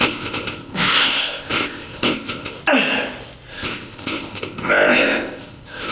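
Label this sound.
grunting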